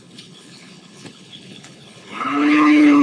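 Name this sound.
cow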